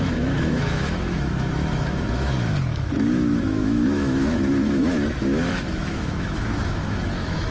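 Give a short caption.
Dirt bike engine heard from a camera on the bike itself, revving up and down through the gears, with frequent short throttle chops as the rider works along a rough trail.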